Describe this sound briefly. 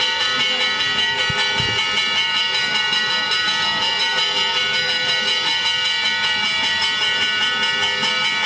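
Church bells pealing rapidly and continuously, many ringing tones held over a fast, even run of strikes, with crowd voices faint beneath.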